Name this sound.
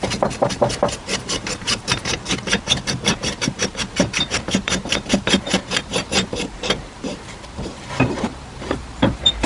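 angle grinder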